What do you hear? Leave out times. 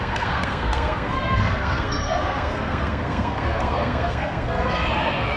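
Dodgeballs bouncing and smacking on a gym floor in an echoing sports hall.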